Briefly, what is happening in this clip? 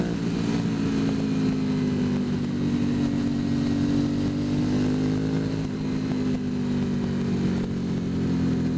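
Motorcycle engine heard from the rider's own bike.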